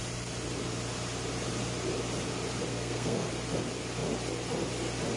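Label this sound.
pressure washer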